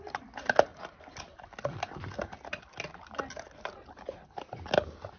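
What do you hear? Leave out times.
Bernese mountain dog gnawing and chewing a dried sinew treat, an irregular run of crunching bites.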